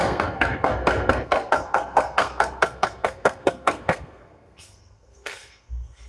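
Rapid, even run of about twenty sharp claps, about five a second, lasting some four seconds; one fainter clap follows near the end.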